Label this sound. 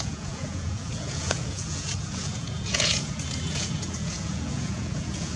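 ambient noise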